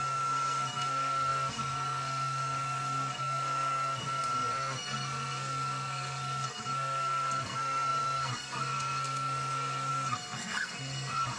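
Stepper motors of a DIY CNC machine whining as they drive a hot-wire pyrography tip through a letter. The tones hold steady through each move and dip and glide briefly at each change of direction, roughly once a second. The motion is sped up to double speed.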